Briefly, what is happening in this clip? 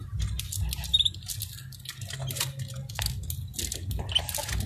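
Domestic canaries cracking and husking seed at their feeders: quick, irregular dry clicks and crunches, with a short high chirp now and then. A steady low hum runs underneath.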